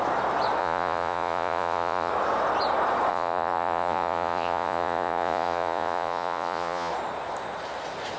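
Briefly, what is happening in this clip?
Outdoor background noise.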